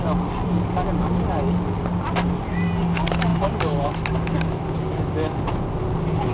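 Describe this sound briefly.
Steady cabin noise of an Airbus A340-300 taxiing: a constant low drone with a steady hum, and a few light clicks here and there.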